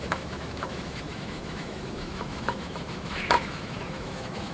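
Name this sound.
clicks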